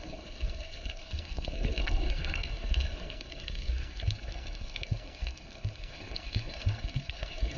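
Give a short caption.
Water heard from under the surface: muffled sloshing and bubbling, with scattered sharp clicks and a wavering muffled hum.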